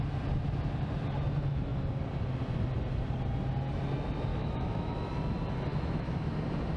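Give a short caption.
Kawasaki Z900's inline-four engine running steadily while the motorcycle cruises along the road, with a low drone and road noise.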